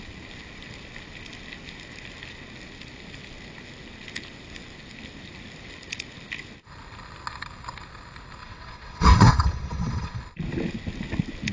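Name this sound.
snorkel breathing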